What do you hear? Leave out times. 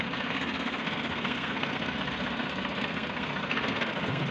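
Sonalika 745 tractor's diesel engine running steadily while the hydraulic tipping trailer is worked.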